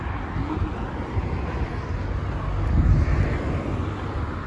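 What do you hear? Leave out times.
A road vehicle passing close by.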